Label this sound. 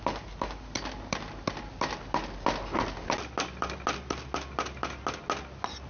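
cleaver chopping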